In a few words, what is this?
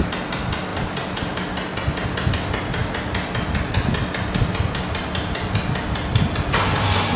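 laser welder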